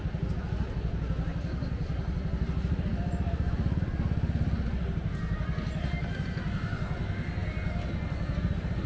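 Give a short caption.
Motor scooter engine running steadily at walking pace close by, a low rumble, with people's voices around it.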